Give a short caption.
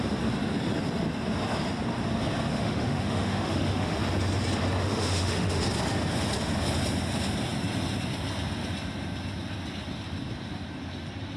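BNSF double-stack container train's well cars rolling past, their steel wheels rumbling and clattering on the rails.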